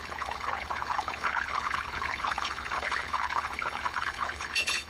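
Food deep-frying in a wok of hot bubbling oil: a dense, steady sizzle made of countless tiny crackles. A brief sharp click rings out near the end.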